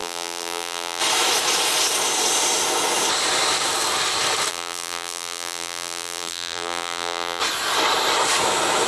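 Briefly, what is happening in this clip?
Oxy-acetylene cutting torch hissing steadily as it blows a seized, broken-off bolt out of its threaded hole.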